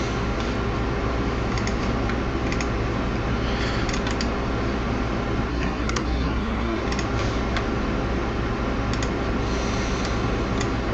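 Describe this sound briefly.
Scattered clicking of a computer mouse and keyboard, some clicks coming in quick pairs, over a steady low hum.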